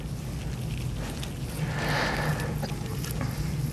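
Steady low room hum with faint rustling and small ticks of gloved hands handling fur while a hypodermic needle is twisted into the tibia.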